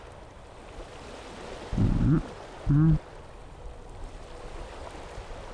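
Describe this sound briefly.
Soft wash of sea ambience.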